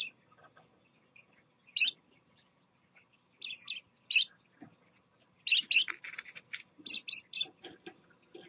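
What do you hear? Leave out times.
Scarlet-chested parakeets chirping in a cage: short, high chirps in quick clusters of two to four.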